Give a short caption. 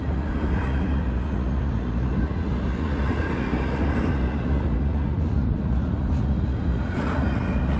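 Freight cars of a manifest train rolling past at close range.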